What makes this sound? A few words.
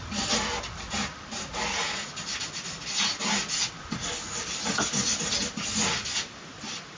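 drawing on paper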